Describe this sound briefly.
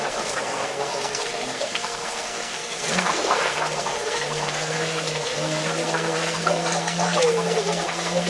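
Water pouring steadily from a sheer waterfall spout into a pool, a continuous splashing rush.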